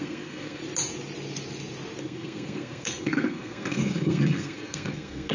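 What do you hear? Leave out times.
Homemade Beyblade spinning tops clacking against each other and against the rim of the plastic-lid stadium.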